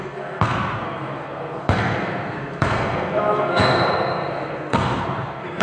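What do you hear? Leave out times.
A basketball bouncing on a gym floor again and again, mixed with players' shouts and chatter that echo in the large hall.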